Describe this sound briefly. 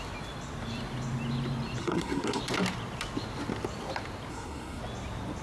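Hard plastic clacks and knocks from handling a Traxxas Spartan RC boat's hull and hatch cover.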